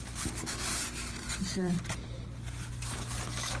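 Paper and tissue paper rustling and crinkling in short, uneven bursts as hands open a gift box.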